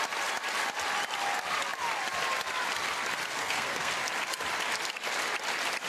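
Large arena crowd applauding: a dense, steady clatter of many hands clapping.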